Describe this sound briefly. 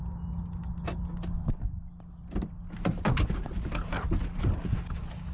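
Car door being unlatched and swung open.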